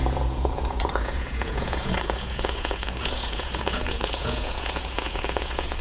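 Bialetti stovetop moka pot sputtering and gurgling as the last of the brewed coffee spits up through the central spout: a dense crackle of small pops over a hiss, thickening about two seconds in. This spluttering marks the end of the brew.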